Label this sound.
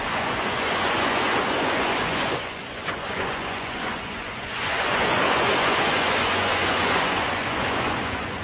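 ocean waves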